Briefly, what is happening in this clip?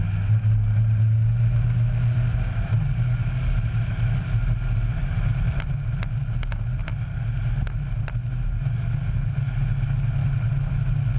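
Kawasaki Versys 1000's inline-four engine running steadily while riding, heard through a camera mounted on the bike.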